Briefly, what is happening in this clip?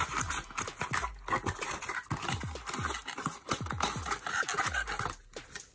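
Close-up handling of a cardboard box and paper insert: dense rustling, scraping and small knocks as a folded paper manual is pushed into the box and the lid flap is folded shut.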